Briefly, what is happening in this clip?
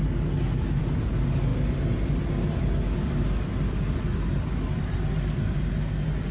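Steady low rumbling hum of background noise.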